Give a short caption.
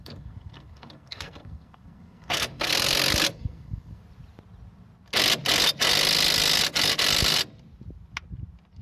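Cordless impact gun hammering in three bursts.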